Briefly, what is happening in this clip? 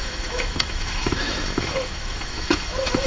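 Light handling knocks and rustles of plastic interior console trim.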